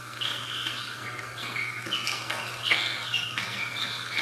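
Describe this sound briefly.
A brood of young game-bird chicks (guinea keets, pheasants and prairie chickens) peeping, with many short, high chirps overlapping over a steady low hum.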